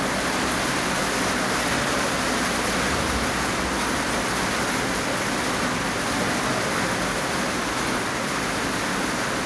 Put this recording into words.
Rain on the skylight next to Villa Arson's Internat kitchen where you can hear some people cooking. Il pleut comme les vaches qui pissent sur le fenêtre de l'Internat de Villa Arson, à côté du cuisine où les gens font leur repas.